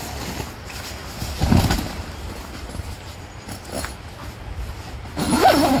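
Tent fabric handled as a pop-up hub tent is taken down, with a low thump about one and a half seconds in and an animal calling near the end, the loudest sound.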